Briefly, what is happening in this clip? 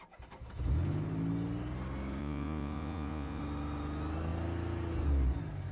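A 1989 Dodge Caravan's 3.0-litre V6 is cold-started after sitting unused for about four months.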